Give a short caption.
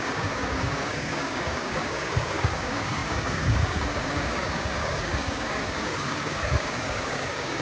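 Steady rush of a 60-foot waterfall falling into a deep, narrow rock gorge, heard from a distance as an even hiss of water.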